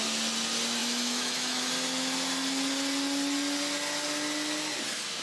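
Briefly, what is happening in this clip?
Ford FG Falcon G6E Turbo's turbocharged 4.0-litre inline-six pulling under load on a chassis dyno, its pitch rising steadily as the revs climb.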